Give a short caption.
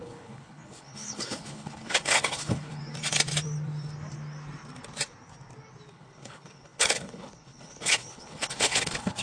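Handling noise from unpacking: polystyrene foam packaging, a paper instruction sheet and small plastic parts rustling and clicking in short bursts, with a few sharp clicks and quieter spells in between. A faint steady low hum lies underneath.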